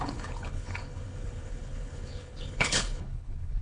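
Pot of macaroni boiling on a gas stove, a low steady rumble, while a plastic ladle stirs in the aluminium pot. A single sharp knock comes about three seconds in.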